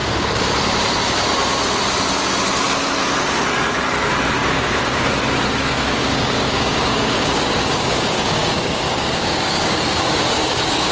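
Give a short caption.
Vintage tractor engines running as a procession of tractors drives past one after another, a steady mechanical drone with no gaps.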